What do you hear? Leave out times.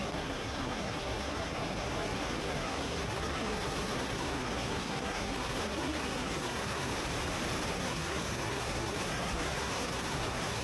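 Rushing water of river rapids.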